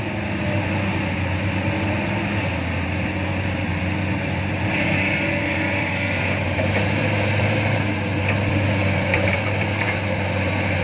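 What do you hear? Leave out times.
Diesel engines of a hydraulic excavator and dump trucks running steadily.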